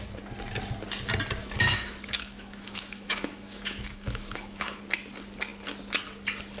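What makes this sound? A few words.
cutlery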